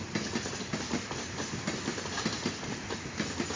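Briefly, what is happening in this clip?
Heavy freight train of open-top gondola wagons rolling past close by, wheels clattering steadily over the rail joints.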